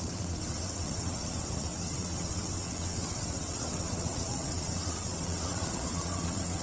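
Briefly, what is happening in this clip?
Steady outdoor background noise: a constant low rumble with an even high hiss above it, unchanging throughout.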